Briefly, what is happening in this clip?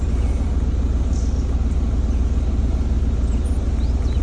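Car engine running with a steady low rumble, heard from inside the car. A few faint high bird chirps come and go over it.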